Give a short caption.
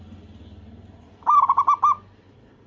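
Zebra dove (perkutut) cooing.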